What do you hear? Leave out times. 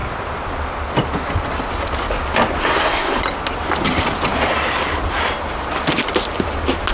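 Handling noise.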